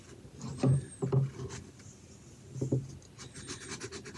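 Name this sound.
drawing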